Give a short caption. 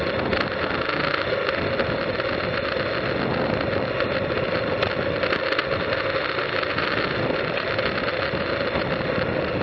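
Motorcycle engine running steadily as the bike rides along at low speed, picked up by a bike-mounted camera.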